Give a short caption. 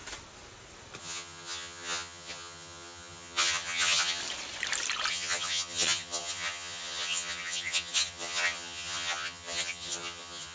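Hands scrubbing small soldier fish with salt in water in a metal bowl: scattered splashes and sloshing.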